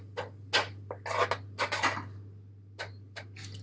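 A metal spoon stirring thick pumpkin puree in a stainless steel saucepan, clicking and scraping against the pot in irregular strokes, busiest in the first two seconds with a few more near the three-second mark.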